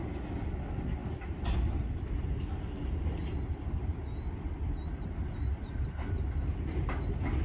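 Open hopper cars rolling slowly over a road crossing during switching, a steady low rumble with a few sharp clunks from the wheels.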